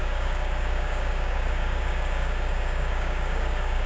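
Twin-cylinder 12-volt portable air compressor running, its pistons pumping air into a car tyre: a loud, steady hum with a fast, even pulse.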